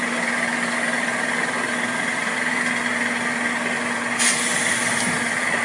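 Tipper lorry's engine idling faintly and steadily, a constant hum with one steady tone.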